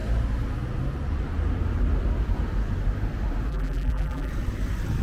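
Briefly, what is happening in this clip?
Strong wind buffeting the microphone in a low, uneven rumble, with road traffic passing alongside.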